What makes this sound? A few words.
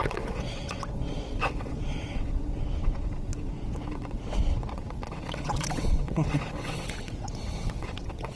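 water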